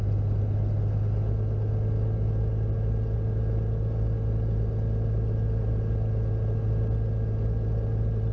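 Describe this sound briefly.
Navion light aircraft's piston engine idling steadily with a strong low hum, heard from the cockpit, its propeller turning slowly.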